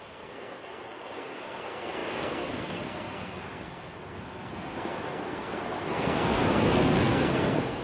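Ocean surf washing in on a beach: a steady rush of waves that swells to its loudest near the end and then fades, with some wind on the microphone.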